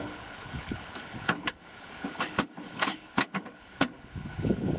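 Hands handling fittings on the metal tender of a 7¼-inch gauge miniature steam locomotive: a series of about eight sharp clicks and knocks, then a low rustling rumble near the end.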